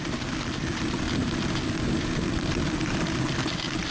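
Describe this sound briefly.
Mountain bike riding over a rough dirt trail: a steady low rumble of ride and wind noise.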